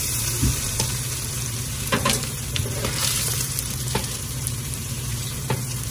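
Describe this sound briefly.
Patties and buttered bun halves sizzling steadily in a frying pan. A metal spatula scrapes and knocks against the pan now and then as the sandwiches are flipped.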